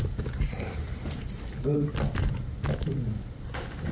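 Scattered light clicks and taps, several in a row at the start and a few more later, with a brief murmur of a voice near the middle.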